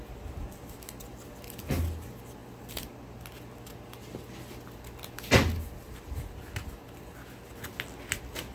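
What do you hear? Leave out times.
Sheets of paper being folded and handled at a wooden table: scattered rustles and small taps.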